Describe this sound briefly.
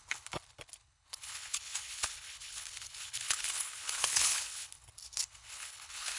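Dry grass stems crackling and rustling as a hand crushes and rubs a tuft of dry grass, in uneven bursts with short pauses.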